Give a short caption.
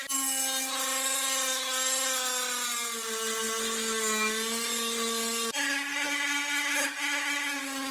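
High-speed rotary tool with a sanding drum grinding a cast-metal part: a steady whine whose pitch sags when it is pressed harder.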